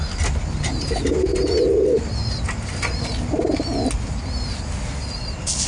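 Racing pigeons cooing, two low coos about a second in and about three and a half seconds in. A high chirp repeats about twice a second behind them.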